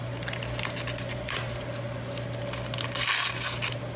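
A small paper packet of Jell-O powder being torn open by hand: a few soft crinkles, then one short rip about three seconds in.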